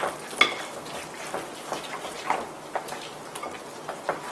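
A spoon stirring thick, wet batter of grated zucchini in a bowl, with irregular soft clicks and scrapes of the spoon against the bowl.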